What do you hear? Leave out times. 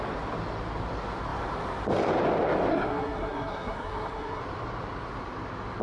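Distant fireworks bursting.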